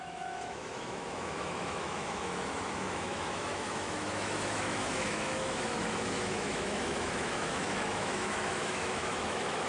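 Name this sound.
train horn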